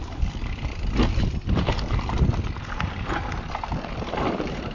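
Mountain bike riding over a rough dirt trail: wind rumbling on the microphone, with irregular rattling and knocking from the bike over bumps.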